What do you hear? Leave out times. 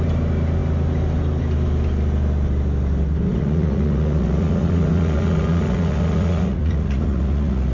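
Rover SD1 race car's engine heard from inside the cabin, running hard with its pitch climbing in long rising sweeps and dropping back several times at gear changes and lifts.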